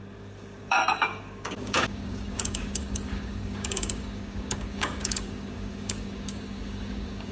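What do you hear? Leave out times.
Microwave oven being used: the door clacks shut and a keypad beep sounds.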